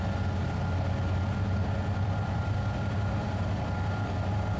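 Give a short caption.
Ferromex diesel-electric freight locomotives passing close by in a consist, their engines running with a steady low drone. A thin, steady high whine runs over it.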